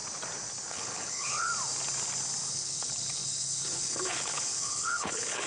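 Steady high-pitched drone of insects, with two short whistled calls that rise then fall, about four seconds apart, and a few sharp clicks near the end.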